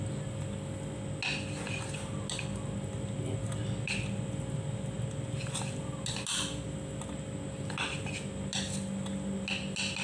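Chopsticks clicking against a bowl as cooked instant fried noodles are tossed and mixed: about ten sharp, separate clicks at irregular intervals.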